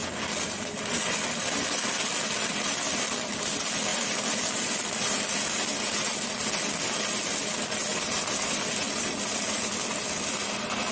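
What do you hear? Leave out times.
Flux-core MIG welding arc from a Hobart welder on 1-inch angle iron.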